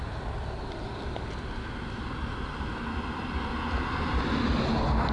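Wind rumbling on a handheld camera's microphone over steady outdoor noise, with a vehicle passing that swells up about three to five seconds in.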